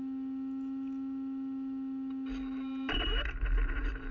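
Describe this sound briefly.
Traxxas Rustler electric RC car driven in about five short spurts, its motor whirring loudly with each spurt, over a steady electrical whine that runs when the car sits still.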